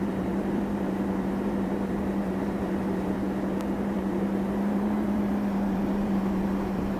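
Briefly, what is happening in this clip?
Tow boat's engine holding a steady 34 mph, a constant drone over the rush of wake and wind, its level swelling a little now and then.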